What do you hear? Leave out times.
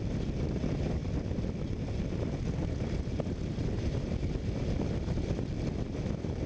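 Steady low rumble of wind noise and engine sound from a motorcycle cruising at road speed, heard from a camera mounted behind the windshield.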